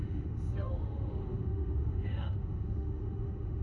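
Car driving at highway speed, heard from inside the cabin: a steady low rumble of tyre, road and engine noise.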